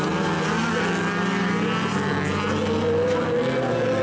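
Stock car engines running hard at high revs as several cars race on a gravel track, a steady loud engine note with a few pitches overlapping.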